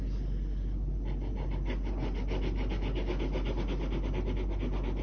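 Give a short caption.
Felt-tip marker scribbling rapidly back and forth on paper, colouring in a drawing.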